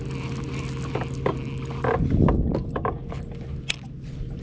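A bass boat's motor humming steadily, with scattered sharp mechanical clicks and a louder rattling knock about two seconds in.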